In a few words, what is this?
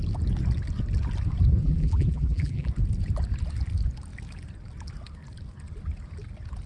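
wind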